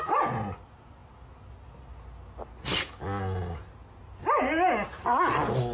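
Two Siberian huskies squabbling and vocalizing: short high yelps as it begins, a short sharp burst about three seconds in followed by a low grumble, then a run of rising-and-falling whining calls near the end.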